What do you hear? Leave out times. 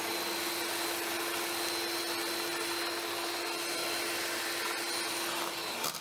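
Electric hand mixer with twin wire beaters running steadily through cake batter in a stainless steel bowl.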